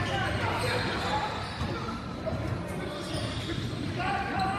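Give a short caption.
Indoor basketball game sounds.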